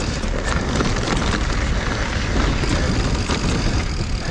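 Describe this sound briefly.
Giant Reign 29-inch enduro mountain bike being ridden over a rocky trail: continuous tyre noise on rock and dirt with scattered clicks and rattles from the bike over bumps, under a steady low rumble.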